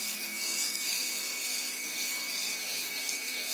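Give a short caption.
Wood lathe running with a steady high motor whine while a turning tool cuts into the spinning wet cypress near the chuck, making a loud hissing of shavings.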